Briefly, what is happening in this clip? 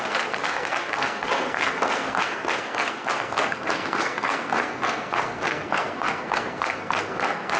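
Audience applauding.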